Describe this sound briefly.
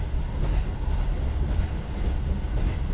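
Inside the cabin of a JR Hokkaido KiHa 150 diesel railcar, powered by a Komatsu 450 PS turbo engine, running at about 80 km/h and slowing slightly. A steady low rumble of wheels on rail, with faint rail-joint clacks.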